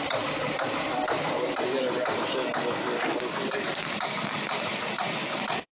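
Jasper remanufactured marine engine running with a sharp, regular tick about twice a second over its steady running noise, the kind of valve-train tick the rebuilder suggested tracing to the lifters, studs or cam. The sound cuts off abruptly near the end.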